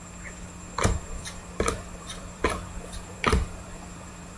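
Football trading cards being flicked through one at a time, each card slid off the stack with a sharp snap: four clear snaps a little under a second apart, with fainter ticks between.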